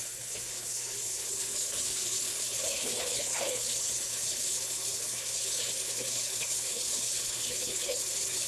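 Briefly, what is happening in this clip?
Kitchen tap running steadily into a stainless steel sink while dishes are washed by hand.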